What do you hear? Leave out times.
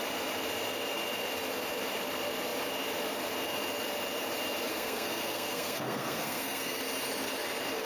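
Biesse Skipper 100 CNC panel boring machine running, a steady mechanical noise with a high whine.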